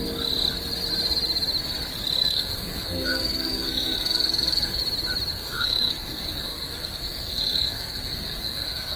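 Night insects trilling: high-pitched pulsed chirp trains that repeat every second or so. A few low held tones sound briefly at the start and again about three seconds in.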